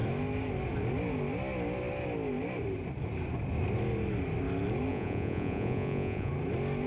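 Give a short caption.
Super Late Model dirt race car's V8 engine heard from inside the car.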